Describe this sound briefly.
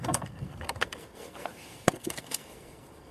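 Irregular clicks, taps and light rattles of hands working inside a motorcycle's front fairing behind the instrument cluster, handling its plastic and metal parts.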